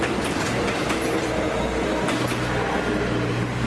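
Philippine National Railways commuter train passing close by, its wheels clicking irregularly over the rail joints above a steady rumble, with a low steady drone building in the second half.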